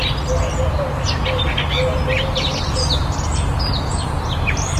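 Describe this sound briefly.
Small birds chirping over and over, many short calls, over a steady low background rumble.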